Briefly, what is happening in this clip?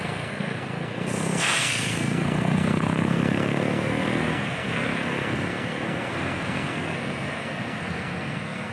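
KAI CC 206 diesel-electric locomotive hauling a train of ballast wagons amid street traffic, its engine growing louder as it draws near and passes close by, with a steady hum at its loudest.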